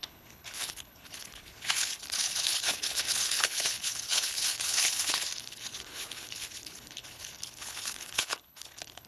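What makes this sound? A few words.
plastic bag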